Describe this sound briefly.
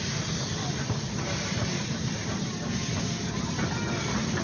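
Ridable miniature live-steam locomotive on the move, hissing steam over a low rumble.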